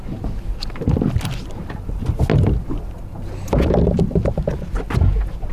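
Water lapping and slapping against the hull of a small fishing boat, with scattered knocks and clicks on board.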